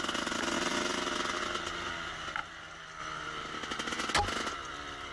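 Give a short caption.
1986 Kawasaki KX125's single-cylinder two-stroke engine running under way, its revs rising and falling as it rides a rough trail.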